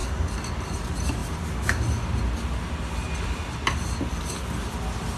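Thin wooden rolling pin rolling sweet bread dough flat on a floured countertop: a dull low rumble, with two light wooden taps about one and a half and three and a half seconds in.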